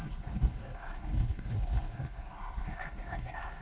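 Children's high voices calling out in short rising-and-falling cries with no clear words, coming thicker toward the end, over uneven low rumbling and thumps.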